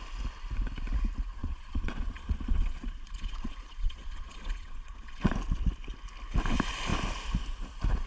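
Shallow seawater sloshing and splashing as a small hooked barracuda is played at the surface, over a steady low rumble.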